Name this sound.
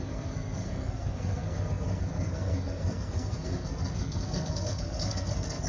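car engine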